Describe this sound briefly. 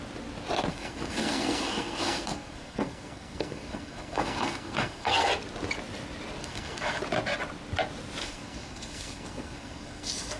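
Cardboard product box being handled and opened on a wooden desk: scattered light knocks, scrapes and rustles of cardboard.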